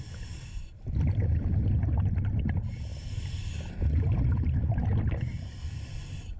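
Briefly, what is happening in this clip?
Scuba diver breathing through a regulator underwater.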